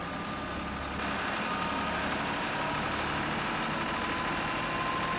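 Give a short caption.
Batala wheat thresher running off the PTO of a New Holland Fiat 480 tractor while wheat is fed in: the drum and belts give a steady whine that slowly rises in pitch over the tractor's diesel engine working under load.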